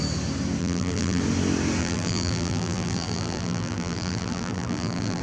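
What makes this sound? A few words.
vehicle engine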